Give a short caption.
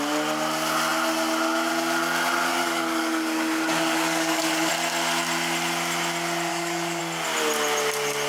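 Honda CBR1000RR's inline-four engine held at high revs in a burnout, spinning the rear tyre in place.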